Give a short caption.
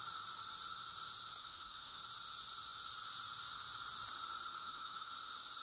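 Dense chorus of Brood XIII seventeen-year periodical cicadas.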